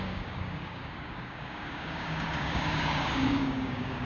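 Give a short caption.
Cars passing on a multi-lane street: four separate swells of tyre and engine noise, each rising and fading as a vehicle goes by, over a steady low traffic rumble.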